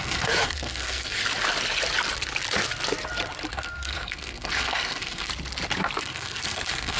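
Water splashing and sloshing in a steel bowl as raw octopus is put in and rubbed clean by hand, with a burst of splashes about half a second in.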